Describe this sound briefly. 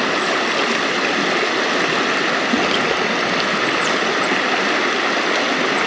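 A creek flowing steadily over rocks.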